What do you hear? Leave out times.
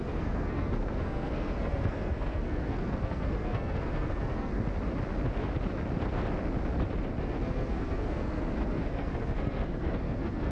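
Steady wind noise on the microphone aboard a cruise ship at sea, heaviest in the low end, over the rush of the open sea.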